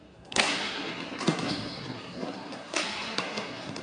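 Ball hockey play: hard knocks of sticks and ball on the rink, over a rush of noise that comes in suddenly about half a second in. Two sharp knocks stand out, about a second and two and a half seconds in.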